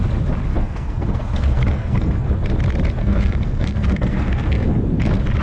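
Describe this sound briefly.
Wind rumbling on the microphone over the clatter of a mountain bike riding a rocky dirt trail, with many short knocks and rattles as the tyres hit rock and dirt.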